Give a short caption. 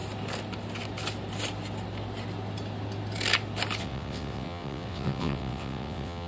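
Paper being handled: light rustles and small taps of book pages.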